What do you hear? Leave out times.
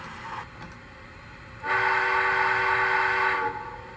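The MTH model 2-8-2 steam locomotive's onboard sound system sounding two long chime-whistle blasts.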